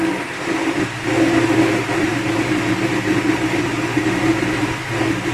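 A steady background hum with a hiss, wavering slightly in loudness.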